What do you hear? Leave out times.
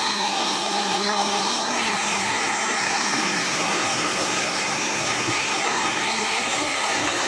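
Panasonic mixer-grinder blender motor running at full speed, liquidising cucumber pieces with water in its glass jar with a steady high whine.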